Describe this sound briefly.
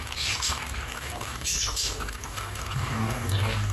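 Small tabletop fountain's water trickling steadily from its spout into a shallow basin.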